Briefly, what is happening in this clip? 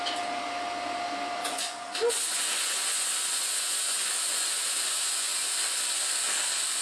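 Arc welding on a steel engine-stand frame.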